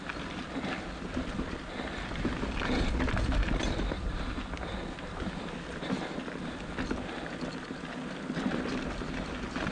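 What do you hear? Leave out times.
Mountain bike riding over rough trail, heard through a GoPro: wind rumbling on the microphone, with frequent knocks and rattles from the bike over bumps.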